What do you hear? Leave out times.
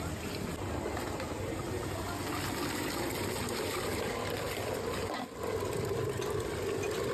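Electric lassi churner running steadily, its spinning wooden shaft churning curd in a metal pot, a constant motor hum.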